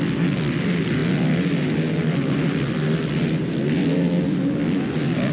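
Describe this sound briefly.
Racing ATV engines revving hard on a motocross track, their pitch rising and falling continuously with the throttle.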